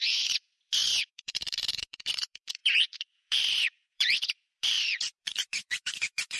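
Swiftlet calls from a swiftlet-house lure track (suara panggil, a calling sound played to draw swiftlets in to nest): buzzy twittering chirps about half a second each, arching up and down in pitch, with short gaps between them. About five and a half seconds in they give way to a fast run of short chirps.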